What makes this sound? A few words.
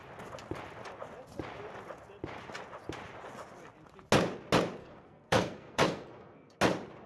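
gunshot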